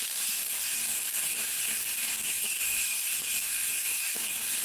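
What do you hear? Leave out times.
A couple of faint clicks.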